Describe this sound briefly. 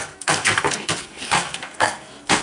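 A gingerbread house being broken apart.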